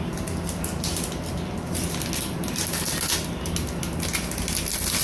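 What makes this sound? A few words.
plastic bag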